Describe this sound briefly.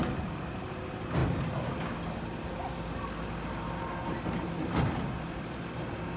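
Garbage truck engine running steadily, with repeated short clanks and knocks throughout.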